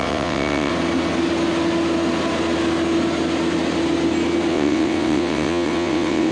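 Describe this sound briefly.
Buckeye wheel trencher's engine running steadily under load.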